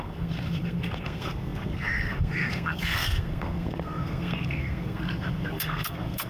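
A dog panting faintly over a low steady rumble, with three sharp knocks close together near the end.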